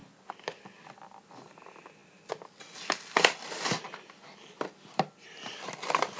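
A toy figure's packaging being handled and opened: scattered clicks and crinkling, with denser crackling bursts about two and a half seconds in and again near the end.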